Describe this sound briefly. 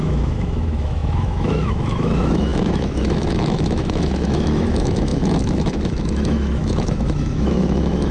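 Small single-cylinder motorcycle engine running on a dirt trail, its revs rising and falling as the rider works the throttle, with wind buffeting the microphone. A few sharp knocks come through over bumps.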